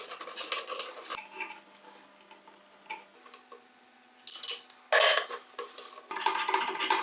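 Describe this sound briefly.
Scattered small clicks, taps and rustles of hands fitting plastic electrical parts (junction box, outlet, cable clips) onto a plywood bench.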